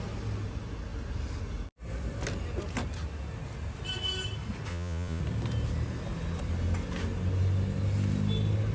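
Steady low hum of a running vehicle engine with a few scattered clicks, and a brief high pitched tone about three and a half seconds in. The sound cuts out for a moment about one and a half seconds in.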